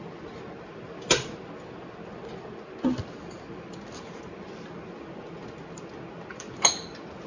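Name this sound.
metal clink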